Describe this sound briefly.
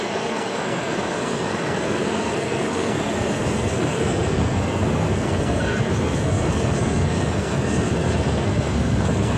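Freight cars of a mixed manifest train, tank cars and covered hoppers, rolling steadily past on steel wheels: a loud, even rolling noise of wheels on rail that holds at the same level throughout.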